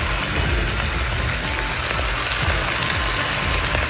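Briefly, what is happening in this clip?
Steaks searing in melted butter in a pan, sizzling steadily with a fine continuous crackle.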